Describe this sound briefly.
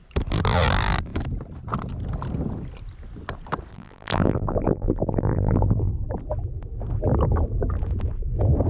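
An action camera submerged in sea water, picking up a low, muffled rumble of moving water with many small clicks and knocks.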